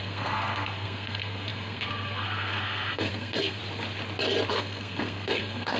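Chopped onion, carrot and green chilli sizzling in hot oil in a metal kadai while being stirred with a spatula. From about halfway through, the spatula scrapes against the pan several times, sharp and loud over the steady sizzle.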